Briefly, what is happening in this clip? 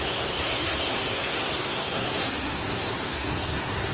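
Upper Düden Waterfall rushing: a steady noise of falling water.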